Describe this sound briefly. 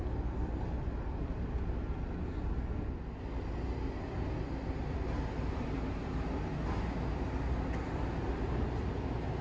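Steady low rumble and hum of a large car ferry's engines and machinery.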